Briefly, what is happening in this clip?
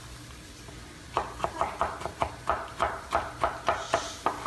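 Chef's knife chopping nuts.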